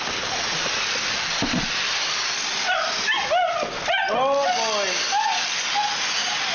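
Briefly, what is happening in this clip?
Livestock guardian dog puppy whining and yipping.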